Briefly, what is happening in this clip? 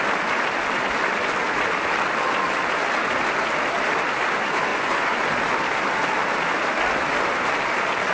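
Large audience in a packed concert hall applauding steadily after a performance.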